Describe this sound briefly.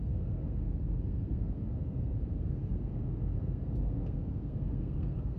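Steady low rumble of an airplane in flight, with no change in level.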